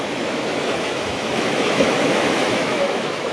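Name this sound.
waves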